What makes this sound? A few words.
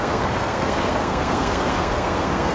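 wind and water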